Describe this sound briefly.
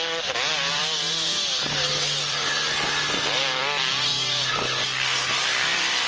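Dirt bike engines revving hard again and again, the pitch rising and falling as the bikes slide through loose sand turns.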